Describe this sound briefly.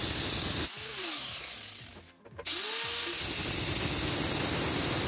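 Angle grinder with a cutoff wheel cutting steel.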